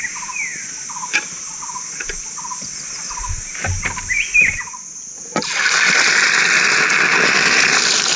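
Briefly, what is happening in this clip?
A steady chorus of insects with occasional bird chirps.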